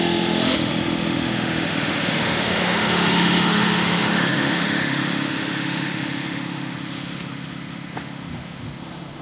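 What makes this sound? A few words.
vehicle engine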